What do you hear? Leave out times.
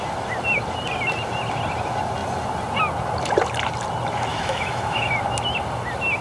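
Birds calling: scattered short chirps throughout.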